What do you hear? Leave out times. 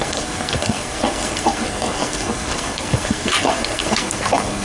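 Nine-day-old English Springer Spaniel puppies moving and suckling: faint, irregular wet clicks and smacks.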